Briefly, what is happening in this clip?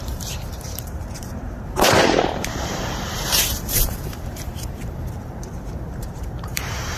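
Zhiru Spanish Cracker firecrackers going off on the ground.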